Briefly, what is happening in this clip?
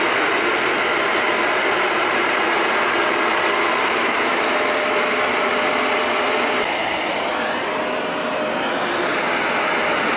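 Bissell ProHeat 2X Revolution Pet Pro upright carpet cleaner running, its motor giving a loud, steady whine.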